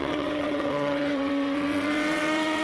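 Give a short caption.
Honda CBX's air-cooled inline-six engine heard on board at speed. Its pitch climbs and sinks slowly several times, with sudden jumps where the rider changes gear.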